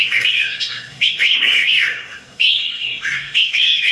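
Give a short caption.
Red-whiskered bulbuls singing.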